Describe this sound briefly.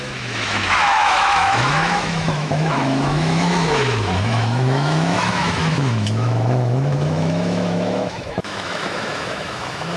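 Rally cars passing at speed, engines revving hard, their pitch climbing and dropping again and again with gear changes and lifts off the throttle, over tyre and gravel noise. The sound breaks off suddenly a few times as one car gives way to the next.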